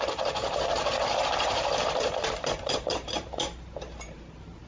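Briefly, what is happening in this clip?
Wire balloon whisk beating heavy cream and sugar in a glass bowl.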